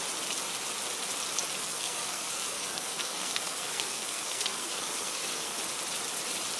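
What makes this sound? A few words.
rain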